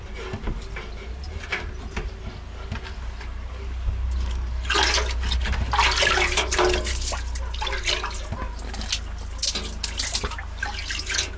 Ruský Potok, Ruský Potok, Slovensko - Studňa
Východné Slovensko, Slovensko, 7 August 2020